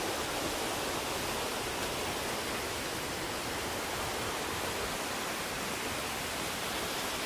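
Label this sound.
background hiss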